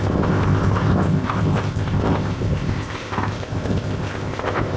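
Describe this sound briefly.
A mountain bike rattles and clatters as its tyres roll over loose rock and gravel on a trail descent, with many small knocks throughout. Wind rumbles on the microphone.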